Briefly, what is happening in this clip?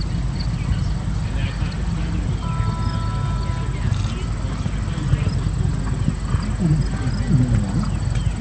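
Outdoor arena ambience with a steady low rumble of wind on the microphone and a horse's hoofbeats, with faint voices.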